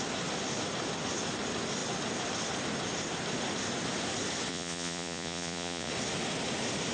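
Ocean surf breaking, a steady, dense rushing noise that never lets up.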